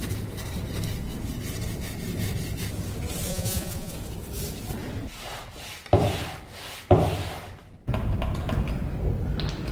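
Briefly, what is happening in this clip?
A cloth rubbing along a beech axe handle as it is wiped down, a run of short scratchy strokes with a couple of brief breaks.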